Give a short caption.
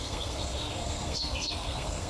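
Several wild birds calling all through: fast high trills, short chirps and quick descending whistles, overlapping one another over a steady low background rumble.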